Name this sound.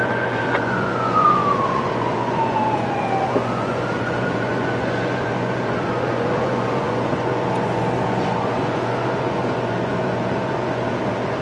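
siren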